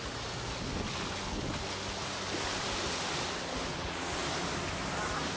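Rushing water and a waterfall around a river-rapids ride boat, with wind buffeting the microphone: a steady loud hiss that swells a little around the middle. A steady low hum runs underneath.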